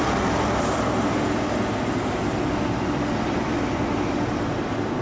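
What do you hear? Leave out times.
A Class 43 diesel power car of an InterCity 125 High Speed Train runs under power as the train pulls along the platform, a steady loud engine noise with a droning tone. It fades as the train draws away.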